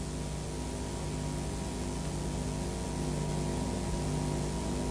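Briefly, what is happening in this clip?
Steady electrical hum with many evenly spaced overtones under a layer of hiss.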